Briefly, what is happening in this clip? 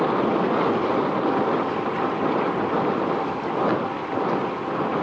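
Steady rushing noise of the container ship CMA CGM Margrit passing close by, its wash on the water and machinery hum mixed with wind on the microphone, with a faint steady tone under it.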